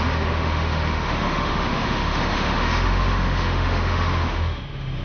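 Heavy diesel engine of a Freightliner truck idling with a steady low rumble, dropping off suddenly near the end.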